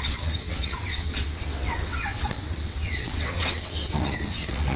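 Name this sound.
bird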